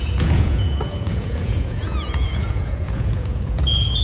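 A basketball bouncing on a hardwood gym floor during a game, with a few sharp thuds and sneakers briefly squeaking on the court.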